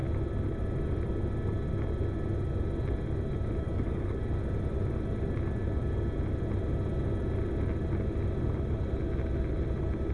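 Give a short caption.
Helicopter in flight, heard from just outside the cabin: a loud, steady rotor and engine din, with a few steady high tones over it.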